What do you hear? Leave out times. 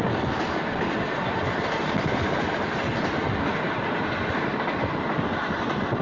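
Passenger train running at speed, heard from aboard the moving coach: a steady, loud run of wheel-on-rail noise.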